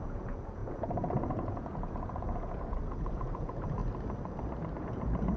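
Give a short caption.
Cetacean calls recorded underwater over a low rumbling sea background.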